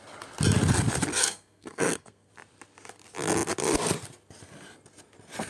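Styrofoam takeaway boxes being moved and handled on a tabletop: several rough scraping, rubbing sounds of foam against foam and against the table, the loudest about half a second in.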